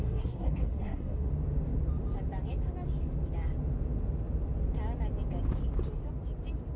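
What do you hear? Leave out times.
Steady low road and engine rumble of a 1-ton truck driving at highway speed.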